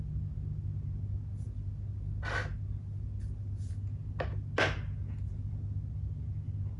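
A sharp click about four and a half seconds in, just after a smaller one: a plastic makruk piece set down on the board. A soft breath-like hiss comes earlier, over a faint low hum.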